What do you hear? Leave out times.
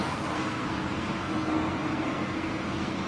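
Heavy diesel machinery working sand on a quay: a wheel loader's engine running steadily.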